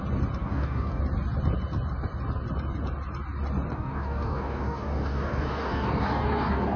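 Steady low rumble of vehicle engines running, with a swell of broader noise near the end.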